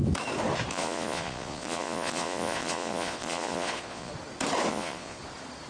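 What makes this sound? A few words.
shotgun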